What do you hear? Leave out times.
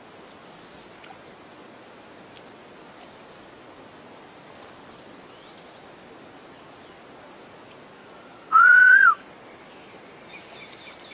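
Birds calling.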